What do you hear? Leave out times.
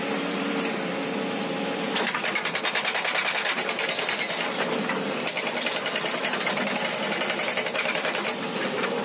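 Hydraulic rock breaker on a JCB 3DX backhoe loader hammering rock in rapid blows, with the machine's diesel engine running steadily under load, heard from the operator's cab. The hammering comes and goes in stretches as the chisel is repositioned.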